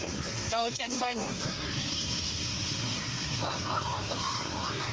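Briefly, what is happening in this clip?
Market chatter: several people talking in Khmer over a steady low rumble of street traffic and motorbikes.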